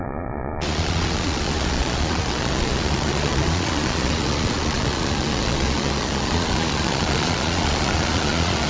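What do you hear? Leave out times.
The Rhine Falls' white water crashing down close by: a loud, steady rush of falling water.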